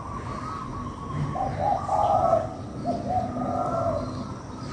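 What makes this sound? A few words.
dove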